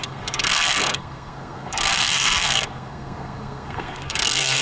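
Fishing reel cranked in three short spells, reeling line in on a hooked catfish, over a steady low hum.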